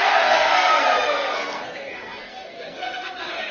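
Crowd cheering and shouting as a charanga brass band finishes its piece. A single held shout rings out about half a second in, and the noise fades away over the last two seconds.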